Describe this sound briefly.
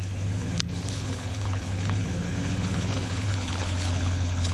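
Chevrolet Silverado pickup truck's engine running as its tyres roll over gravel and crush a box of plastic-wrapped Twinkies.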